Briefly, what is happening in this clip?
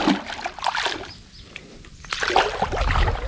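Water splashing and sloshing in irregular bursts around a floating stone block bobbing in the water.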